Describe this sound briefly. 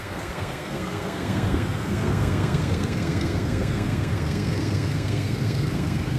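A motor vehicle running.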